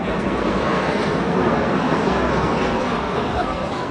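A steady rushing noise that swells through the middle and eases near the end, with indistinct voices underneath.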